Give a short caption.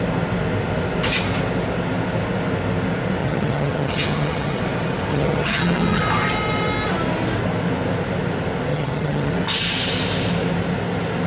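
LIRR M7 railcar toilet's flush cycle.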